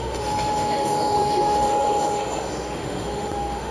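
Outdoor ambience: birds chirping, with a quick run of short chirps about one and a half seconds in, over a steady high-pitched drone. A single sharp click sounds near the end.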